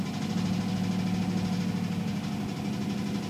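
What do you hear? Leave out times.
A 1996 Chevrolet K1500's Vortec 5.0 V8, heard from inside the cab, running in park. It is held above idle.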